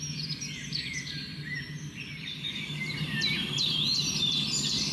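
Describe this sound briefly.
Wild birdsong and chirping from a bird video played through computer speakers: many short chirps and whistled calls over a steady low hum.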